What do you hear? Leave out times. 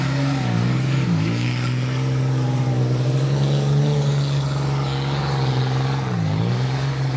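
A truck engine revving hard, held at high revs during a mud drift.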